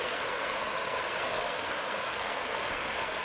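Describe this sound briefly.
Steady rushing and churning of water as a dense shoal of feeding pangasius catfish splashes and thrashes at the pond surface.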